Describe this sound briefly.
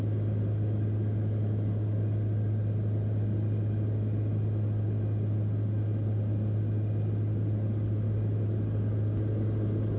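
Steady, loud drone of a high-wing propeller plane's engine and propeller in cruise, heard from inside the cabin as a strong low hum under a rushing wash.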